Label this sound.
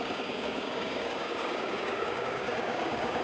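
tractor engine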